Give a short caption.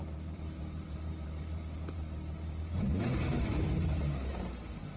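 Volkswagen Mk3 Jetta's 12-valve VR6 engine idling.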